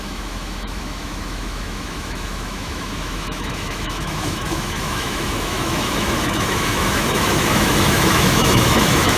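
Class 150 Sprinter diesel multiple unit running into the station, its engine and wheels on the rails growing steadily louder as it comes close and passes.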